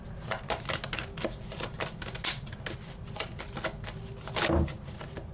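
A tarot deck being shuffled by hand: irregular quick clicks and flicks of the cards, with a sharper snap about two and a half seconds in and a louder knock near the end.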